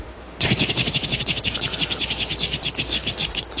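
Prize wheel spinning, its rim pegs flicking past the pointer in a fast run of faint ticks that slows as the wheel coasts down and stops shortly before the end.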